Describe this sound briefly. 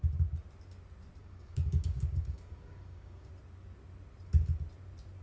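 Typing on a computer keyboard in several short bursts with pauses between, each keystroke a click with a dull thump.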